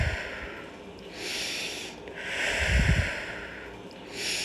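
A woman taking slow, deep yoga breaths in and out, each breath an audible hiss lasting a second or more, with a puff of breath on the microphone about at the start and again about three seconds in.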